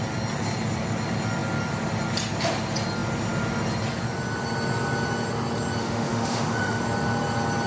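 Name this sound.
sand molding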